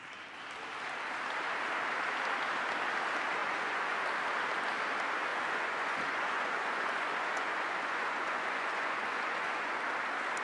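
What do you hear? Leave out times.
Large audience applauding: after a brief lull.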